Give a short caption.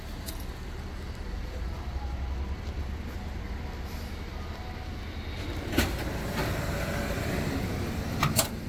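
International T444E 7.3-litre V8 diesel engine of a 1992 International 4600 truck running at idle, a steady low rumble.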